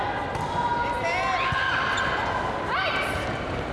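Athletic shoes squeaking on an indoor sports court in short chirps over the hall's crowd noise, with a single low thud of the volleyball being struck a little under two seconds in.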